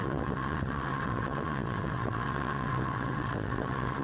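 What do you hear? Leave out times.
Steady engine drone and road noise of an open-sided passenger vehicle driving along, heard from on board, with a steady high whine over the top.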